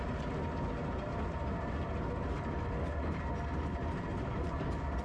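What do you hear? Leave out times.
Metso 130 jaw crusher running under load, crushing blasted limestone: a steady low rumble with rock clattering and cracking in the jaws.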